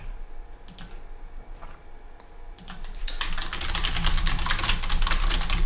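Typing on a computer keyboard: a quick, dense run of keystrokes begins about three seconds in, after a single click about a second in.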